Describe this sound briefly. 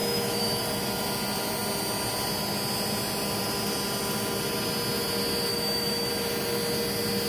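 Limtech Centaurus CNC router cutting ABS sheet: a steady spindle whine of several tones over the rush of its dust extraction, with the tones shifting slightly now and then.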